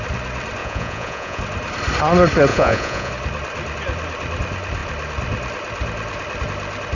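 3D-printed six-cylinder radial air compressor, driven by an electric motor, running steadily under load as it pumps a bottle up to high pressure, near 10 bar. A short voice is heard about one and a half seconds in.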